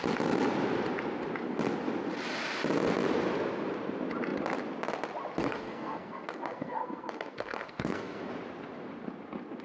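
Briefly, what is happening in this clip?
Aerial firework shells bursting in an ongoing display.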